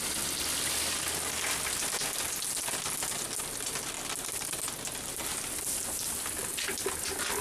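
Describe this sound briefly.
Water spattering on leaves and a wall.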